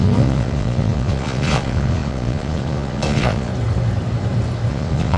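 A plastic slotted spatula stirring chicken and vegetables in sweet and sour sauce in a frying pan, with a few scrapes and knocks against the pan, the loudest near the end. A low steady hum runs underneath.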